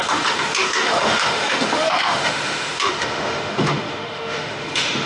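Car assembly-line machinery and tools clicking and clacking over a steady factory hum. A quick run of sharp metallic clicks comes in the first two and a half seconds, then a few single clacks.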